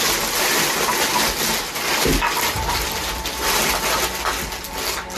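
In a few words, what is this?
censor bleep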